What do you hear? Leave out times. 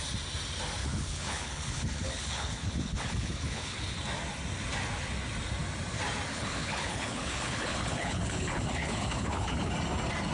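SBB E 3/3 0-6-0 steam tank locomotive moving slowly, its steam hissing steadily over a low rumble, with scattered sharp clanks and knocks from the running gear and wheels on the rails.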